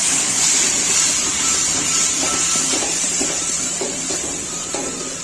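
Halwa cooking in a steel kadhai: a steady sizzling hiss that is strongest at the start and slowly fades, with soft knocks and scrapes of the spoon stirring it.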